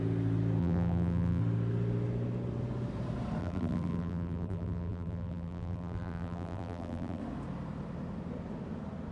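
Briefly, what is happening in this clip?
Supercars driving off one after another, their engines running and revving.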